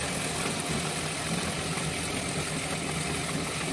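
Ceiling exhaust fan running: a steady hum with an even rushing of air.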